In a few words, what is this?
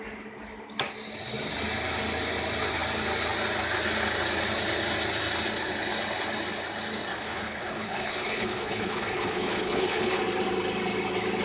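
boring machine motor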